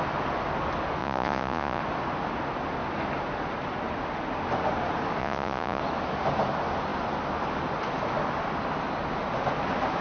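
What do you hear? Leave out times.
Steady city traffic noise from vehicles running along an elevated highway and the streets below: an even, continuous rush with a few faint high ticks scattered through it.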